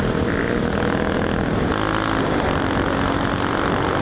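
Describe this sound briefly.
Motorcycle engines running while riding in a large group, heard on board with the rider's own engine close by. The revs rise and fall, and a steady rush of wind noise runs underneath.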